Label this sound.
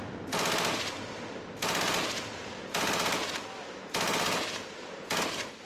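machine gun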